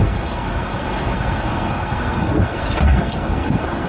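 A Fiat 500's doors and hatch being handled: a light click just after the start, faint handling noise, then one solid thump about two and a half seconds in.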